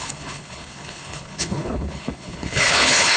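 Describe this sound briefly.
A woman's two forceful, breathy bursts of air.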